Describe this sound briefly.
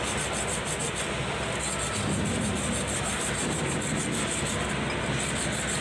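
Hand rubbing on the metal of a Kubota B6001 tractor's brake drum, cleaning the inside of the drum around its splined hub, a scratchy sound in rapid back-and-forth strokes with a few brief pauses.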